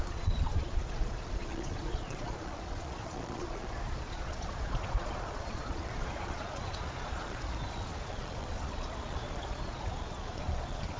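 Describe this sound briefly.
Steady water-like noise, like trickling or running water, over a low rumble.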